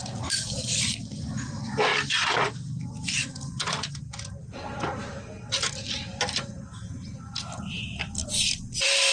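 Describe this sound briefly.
Knocks and clanks of rusty sheet-steel mudguard parts being handled on a wooden bench.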